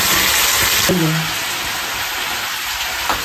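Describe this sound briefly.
Sliced onions with chunks of meat and potato sizzling in a black wok while a steel ladle clinks and scrapes against the pan as it stirs.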